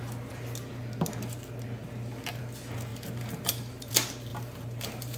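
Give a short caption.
Small irregular clicks, scratches and plastic crinkles of a utility knife and fingers trimming and picking the trash-bag lining away from the hardened paper clay around the pumpkin's teeth.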